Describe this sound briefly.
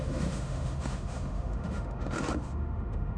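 Takeout food packaging being wrestled and pulled open by hand: crinkling, scraping and tearing.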